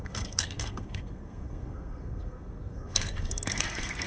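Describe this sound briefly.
Baitcasting reel being cranked.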